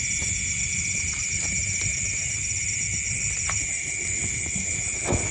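Steady chorus of night insects, shrill and continuous with a fast pulsing trill in it, over a low rumble. A couple of sharp knocks sound near the end.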